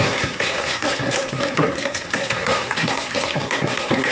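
Thick yogurt-and-tomato-paste marinade being whisked briskly in a plastic bowl: wet, sloshing stirring with a fast, irregular run of clicks.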